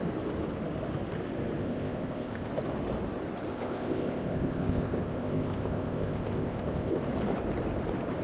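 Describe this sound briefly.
Sea surf washing steadily against the shore, with wind buffeting the microphone.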